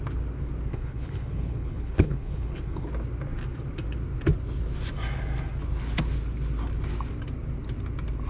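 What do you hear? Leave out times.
Hands and sleeves working deep in an engine bay to pull out an ignition coil: fabric rustling and a few sharp plastic-and-metal clicks, over a low steady rumble.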